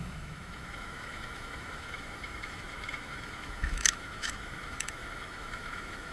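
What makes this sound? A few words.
underwater ambience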